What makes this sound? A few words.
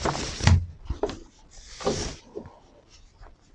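handling noise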